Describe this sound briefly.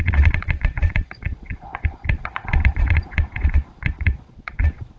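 A bicycle rolling over a gravel dirt track, making bursts of rapid clicking and rattling with short quieter gaps between them.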